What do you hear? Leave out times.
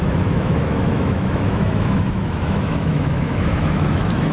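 Road traffic noise: a steady hum of cars and motorbikes running along a city street.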